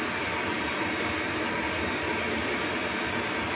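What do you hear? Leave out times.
Steady, even whir of cooling fans and machinery, with no strokes or changes in pitch.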